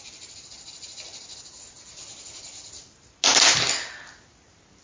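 Coloured pencil scratching faintly on paper, then a brief, sudden noise about three and a half seconds in that fades within a second.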